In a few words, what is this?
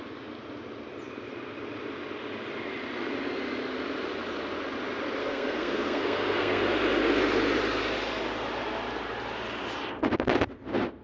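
vehicle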